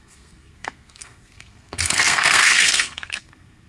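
A stamp stockbook page being turned: a few light taps, then a loud papery rustle lasting about a second, starting about two seconds in.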